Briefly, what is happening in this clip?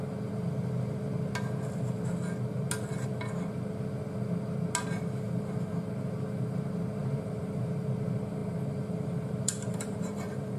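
Steady electrical hum of an induction hob heating a pot of soup, with about eight light clinks of a metal ladle or spoon tapping a stainless steel bowl as skimmed scum is knocked off it.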